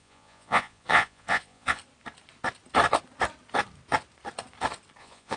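Wire whisk beating thick cake batter in a plastic bowl: faint, quick scraping strokes, about three a second.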